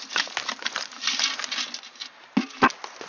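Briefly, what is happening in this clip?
Dirt tipped from an old metal pot into a fire pit: loose soil and clumps pattering and rustling as they land.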